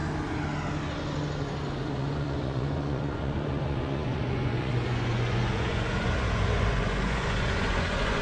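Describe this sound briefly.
Heavy diesel trucks slowing over a speed bump. The low engine rumble grows louder as they come close.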